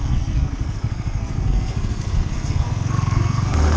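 Yamaha R15 V3 motorcycle under way, its single-cylinder engine running with a steady low rumble.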